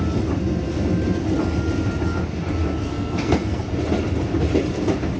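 Passenger train running along the track, heard from on board: a steady rumble of wheels on rails with several sharp clacks over the rail joints.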